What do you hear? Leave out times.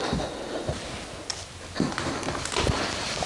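Soft steps and a few dull handling thumps as someone comes up close to the recording device.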